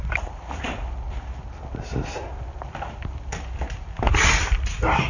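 Footsteps and scuffs with camera handling noise: scattered small knocks, then a louder rustling scuff about four seconds in.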